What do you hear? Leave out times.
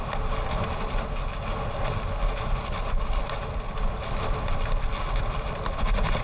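Wind rumbling and buffeting over a bicycle-mounted camera's microphone while the bike rolls along the road, with tyre noise underneath and a few sharp knocks.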